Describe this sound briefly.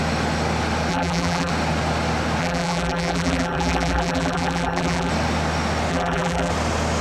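Cabin sound of a Socata Rallye 880B in flight: its Continental O-200 four-cylinder engine and propeller droning steadily, a constant low hum over a steady hiss of airflow.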